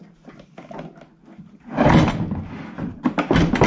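Knocks and clunks of a portable band saw being handled as its blade-tension lever and safety cover are set back in place: faint clicks, a heavier thunk about two seconds in, then a quick run of sharp clicks near the end.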